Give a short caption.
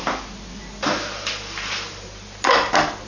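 A few light knocks and clicks from hands handling a front-loading washing machine's controls.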